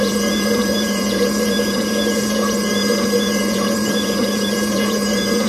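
PocketNC V2 desktop 5-axis mill machining: the spindle runs with a steady hum and whine as a small end mill cuts the workpiece. There is a brief drop-out about five and a half seconds in.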